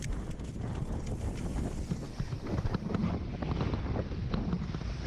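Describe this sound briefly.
Mountain bike descending a rocky gravel downhill trail: tyres crunching over loose stones and the bike rattling over constant small bumps, with heavy wind buffeting on the microphone.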